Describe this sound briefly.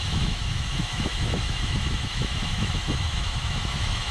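Wind buffeting the microphone of a moving bicycle ride: a loud, continuous low rush that swells and dips unevenly throughout.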